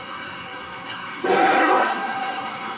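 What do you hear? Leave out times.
CSX freight locomotive's multi-chime air horn blowing a long blast, a short one and another long one, the pattern sounded for a grade crossing. Under and after the blasts the train's rumble grows louder as it nears.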